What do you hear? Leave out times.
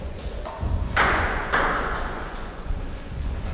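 Table tennis ball clicking off the table and bats in a run of quick, irregular hits.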